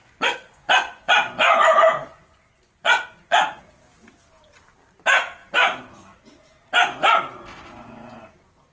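Dog barking: a quick run of about six sharp barks, then three pairs of barks spaced a couple of seconds apart.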